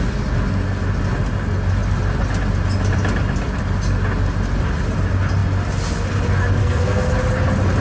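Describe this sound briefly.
Sengkang LRT rubber-tyred people-mover train running between stations, heard inside the car: a steady low rumble with faint pitched whines that come and go.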